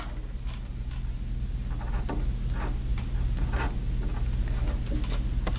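Short, scattered scratches and ticks of a pen on paper as a finished print is signed, over a steady low hum.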